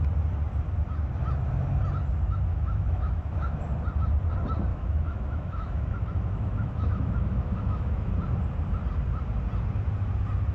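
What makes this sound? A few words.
animal call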